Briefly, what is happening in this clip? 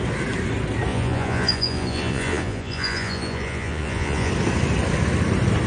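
Road traffic noise: a steady low rumble of passing vehicles.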